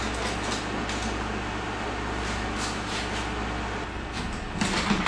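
Steady low machine hum from a wall air conditioner, with light clicks and knocks near the end.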